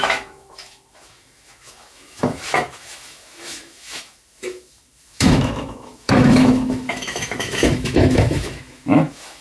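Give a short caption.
Hard knocks and clattering of metal tools working under the front of a car, coming in bursts.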